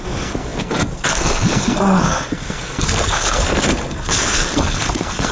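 Water splashing and irregular knocks against a small boat as a big hooked Spanish mackerel thrashes at the stern, with wind rushing on the microphone.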